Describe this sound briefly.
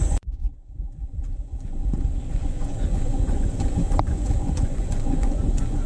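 Wind buffeting a GoPro Hero5's microphone while running, a steady low rumble.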